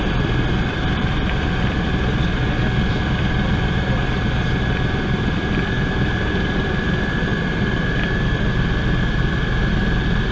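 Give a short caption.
Cabin noise of a Eurocopter EC120 Colibri helicopter in flight: the steady drone of its single turboshaft engine and rotors, with a steady high whine over a low hum.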